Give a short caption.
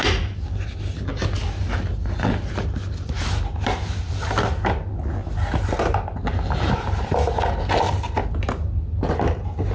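Cardboard retail box and card inserts of a Nokia 2.3 smartphone handled and opened by hand: irregular taps, scrapes and rustles of card.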